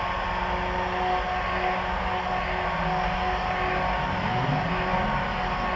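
Hand-held immersion mixer switching on about a third of half a second in and running steadily, its blade churning a white silica slurry in a stainless steel pot.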